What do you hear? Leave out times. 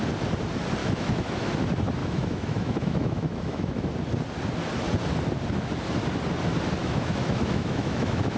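Steady rush of wind buffeting the microphone on the deck of a moving ship, mixed with the wash of water along the hull.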